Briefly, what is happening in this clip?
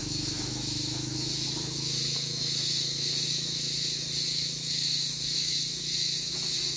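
A chorus of many cicadas singing at once: a steady, high, buzzing drone with a fast pulse.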